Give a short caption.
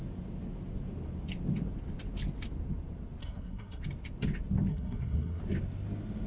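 Car driving, heard from inside the cabin: a steady low engine and road hum, with a few short knocks and thumps.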